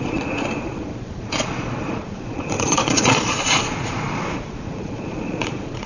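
Small scissors snipping through cardstock: a few faint cuts, one about one and a half seconds in and a short cluster about two and a half to three and a half seconds in.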